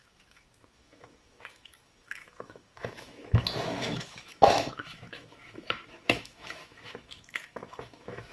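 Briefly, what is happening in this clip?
Close-up chewing and crunching of hard chocolate from an Easter egg, right at the microphone.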